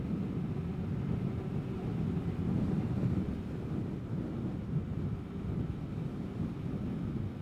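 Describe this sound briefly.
Vespa GTS 300 Super Sport scooter's single-cylinder four-stroke engine running steadily at cruising speed, mixed with wind rumbling on the microphone.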